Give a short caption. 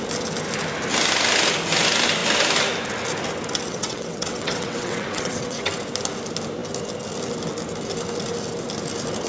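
Schlatter flash butt welding machine flashing on a rail joint.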